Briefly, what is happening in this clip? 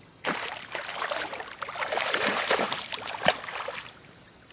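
A fish splashing and thrashing at the water's surface in two bouts.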